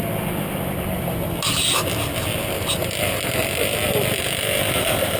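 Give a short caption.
ATV engine idling steadily.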